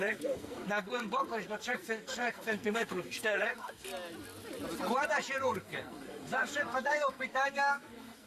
Poczopek, Silvarium, Polska - Opowieść o soku brzozowym
województwo podlaskie, Polska, European Union, 20 April 2013